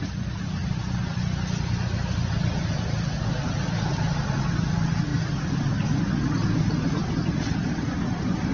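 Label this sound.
engine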